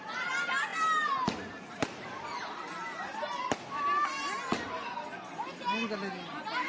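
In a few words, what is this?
firecracker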